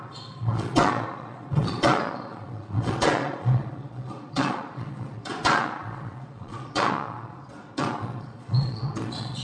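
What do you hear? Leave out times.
Squash ball being struck by rackets and rebounding off the court walls during a rally.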